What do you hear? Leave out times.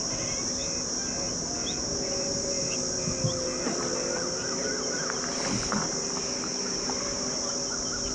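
Steady high-pitched insect chorus, cricket-like, with a faint low hum underneath.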